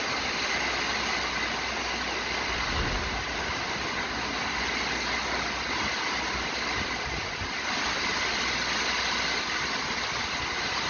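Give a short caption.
Hurricane rain pouring steadily on roofs and ground.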